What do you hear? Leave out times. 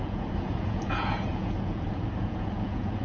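Steady hum of a parked car's air conditioning turned up high, heard inside the cabin.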